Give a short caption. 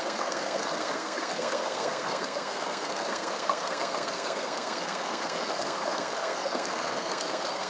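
Stream babbling steadily over rocks, a continuous rush of flowing water.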